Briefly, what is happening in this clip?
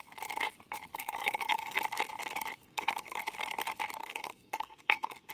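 A wooden pestle grinding and knocking dry spice seeds in a clay mortar.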